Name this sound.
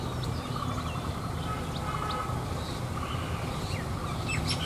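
bird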